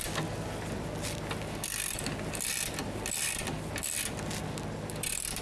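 Hand ratchet clicking in about six short runs as the 17 mm bolt of the rear shock's lower mount is run down against a wrench on the nut.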